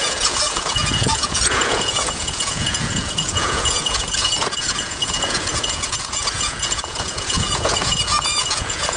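Fat bike rolling over a bumpy dirt trail: a continuous rattle of clicks and clinks from the bike, with a faint steady high whine.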